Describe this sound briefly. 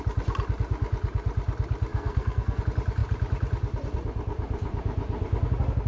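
Motorcycle engine running under way, its rapid firing pulses steady throughout, with the engine note easing briefly a few times.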